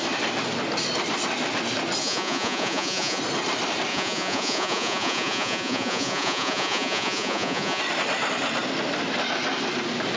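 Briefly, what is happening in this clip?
CSX double-stack intermodal freight train passing close by: a loud, steady rumble of steel wheels rolling on the rails under the container well cars.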